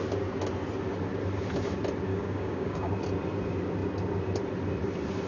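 Steady low hum and rumble inside a moving cable car gondola cabin as it rides along its cable, with a few faint ticks.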